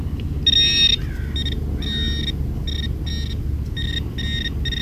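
Handheld metal-detecting pinpointer buzzing in a string of on-and-off pulses, some brief and some held about half a second, as it is worked over a buried target: it is sounding off on a piece of aluminum foil.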